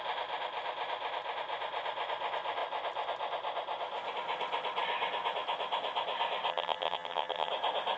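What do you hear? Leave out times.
HO scale model freight train running past on the layout.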